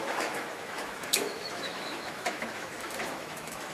rain: Severodvinsk, Russia - rain
Ночной дождь, капли стучат по карнизам окон.
Night rain drops tapping on the ledges of windows.
Recorded on Oktava MK-012 stereo set + SD MixPre-D + Tascam DR-100 mkII
Severodvinsk, Arkhangelsk Oblast, Russia